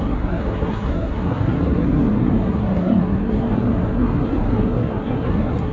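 Street traffic: a steady rumble of cars on the road beside the sidewalk, swelling as vehicles pass from about one and a half seconds in.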